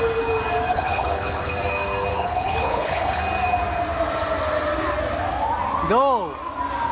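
A siren wailing, its pitch sliding slowly up and down, over the chatter of a crowd. About two-thirds of the way through, a short, loud whoop rises and falls.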